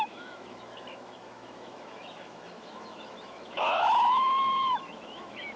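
A macaw squawking: one loud, harsh, drawn-out call breaks off just after the start, and another lasting about a second comes about four seconds in. Between them is a steady hiss with faint high chirps.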